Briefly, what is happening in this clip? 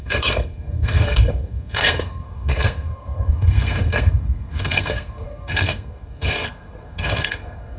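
Irregular sharp clicks and snaps from hands working among garden plants.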